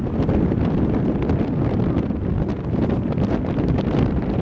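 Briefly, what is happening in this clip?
Wind buffeting the microphone, a steady low rumble broken by frequent short gusty thumps.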